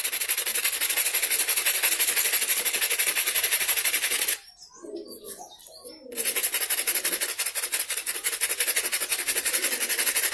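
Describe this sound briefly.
Sandpaper rubbed rapidly back and forth by hand over the rusted steel housing of a bike horn, scouring off the rust: a steady rasping scrape in long stretches, broken by several short pauses.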